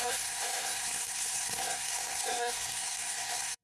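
A small motor running with a steady, loud hiss and faint whining tones, cutting off suddenly near the end.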